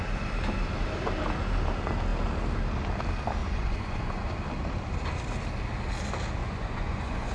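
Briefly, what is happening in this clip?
Steady engine rumble from vehicles working the landfill, growing louder with a wavering pitch.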